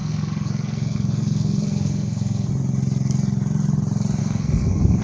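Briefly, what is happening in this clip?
A motor vehicle engine running steadily with a low hum that slowly grows louder.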